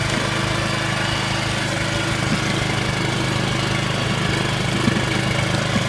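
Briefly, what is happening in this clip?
Walk-behind Agria motor hoe's small petrol engine running steadily as its tines work through sodden, muddy soil.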